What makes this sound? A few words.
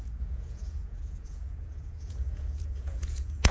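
crimping tool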